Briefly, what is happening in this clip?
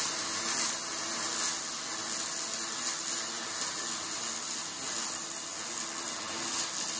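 Electric arc welding on steel square tubing: one continuous weld bead with a steady hiss of the arc.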